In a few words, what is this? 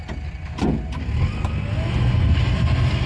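tractor engine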